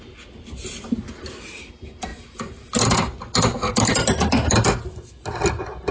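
Chrome ratcheting combination wrenches clinking and clattering against each other as they are picked through and lifted from a tool-drawer tray, loudest about two and a half to four and a half seconds in, with a few more metal clicks near the end.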